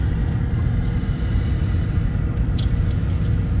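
Steady low rumble of a car driving slowly, heard from inside the cabin: engine and road noise.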